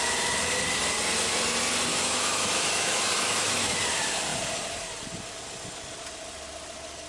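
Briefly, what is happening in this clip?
Subaru Legacy Touring Wagon 2.5GT's turbocharged EJ25 flat-four idling with the bonnet open.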